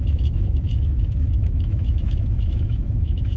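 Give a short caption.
Steady low road rumble of a moving car heard from inside the cabin, with faint irregular ticks over it.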